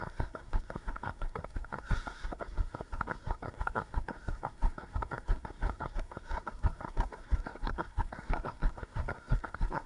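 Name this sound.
footsteps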